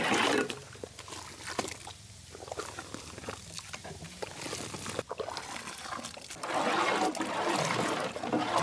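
Pomegranate juice mixed with milk being poured and sloshed in a large pot, with a few light knocks. The liquid sound grows louder near the end.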